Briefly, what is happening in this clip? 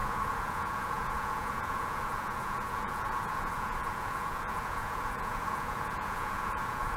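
Steady road and tyre noise of a car cruising at about 85 km/h, heard from inside the cabin.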